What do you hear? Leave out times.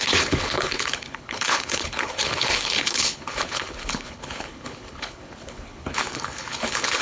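Plastic courier mailer bag crinkling and tearing as it is cut open with a box cutter and a boxed tripod is pulled out of it. The rustling comes in irregular bursts.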